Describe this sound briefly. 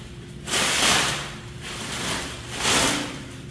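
Several short rustling handling noises.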